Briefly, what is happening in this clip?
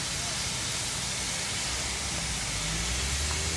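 Steady hiss of heavy rain.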